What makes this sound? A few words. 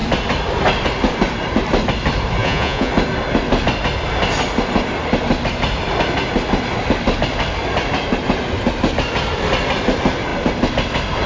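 passenger train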